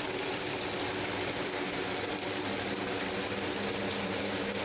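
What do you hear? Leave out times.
Water trickling and pouring steadily through a saltwater aquarium and pond system, with a fine fizzing crackle, over a steady low hum.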